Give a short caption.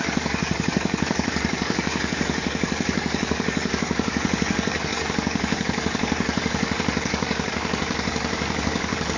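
Petrol rammer (jumping-jack compactor) running.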